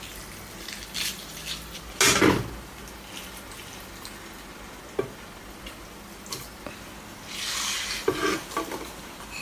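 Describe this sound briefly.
Plastic blender jar and a plate being handled and set down on a steel counter: a handful of separate knocks and clatters with quiet between them.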